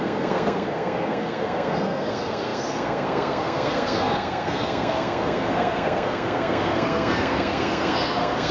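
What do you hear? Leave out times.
Loud, steady rumble of a busy railway platform dominated by train noise.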